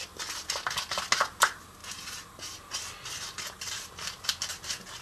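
Small spatula stirring thick chocolate frosting in a small bowl, with faint, irregular scrapes and light ticks against the bowl.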